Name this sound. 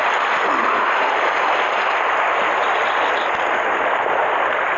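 sea water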